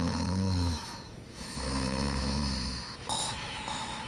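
A sleeping bulldog snoring: two long, low snores, the second after a short pause, with a brief click near the end.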